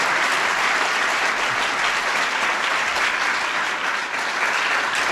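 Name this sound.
applause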